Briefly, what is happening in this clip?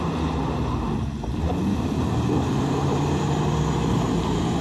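Two pickup trucks' engines revving hard under load in a tug of war, with tyres spinning and scrabbling on loose dirt.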